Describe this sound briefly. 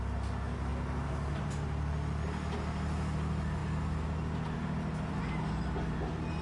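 KiHa 110 series diesel railcar engine running under power with a steady low drone as the train pulls out of a station.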